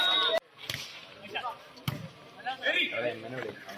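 Loud shouting voices at the start that cut off suddenly, then two sharp hits of a volleyball being struck about a second apart, the second louder, with players calling out afterwards.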